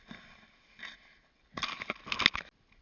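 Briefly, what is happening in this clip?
Rushing hiss of a person glissading down a snowfield on a black plastic garbage bag, the plastic scraping over the snow, with several loud thumps and scrapes as it bumps along.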